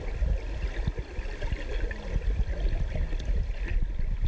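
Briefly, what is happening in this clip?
Water rushing and churning as picked up by a camera held underwater, full of bubbling and a heavy low rumble.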